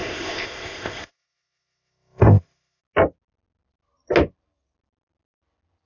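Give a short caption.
Wood router motor winding down, with a few light knocks.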